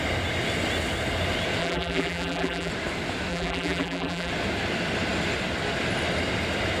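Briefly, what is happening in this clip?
Loaded container freight train rolling past, its steel wheels running steadily on the rails.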